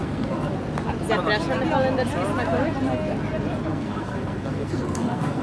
Poznan, Park Solacki - Sunday Market
a hip market on a Sunday morning organized in Sołacki Park. a very crowded and dynamic place. A few stalls with eco vegetables, various cuisine, organic foods, fruit preserves, bakers, coffee places, Chinese medicine and other quirky services. a trailer power transformer trembling with deep drone all over the place.
Poznan, Poland